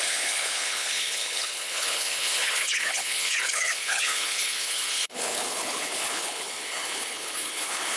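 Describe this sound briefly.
Homemade sandblaster, a pressure-washer water jet drawing sand from a bottle hopper, spraying a motorcycle engine block inside a metal box.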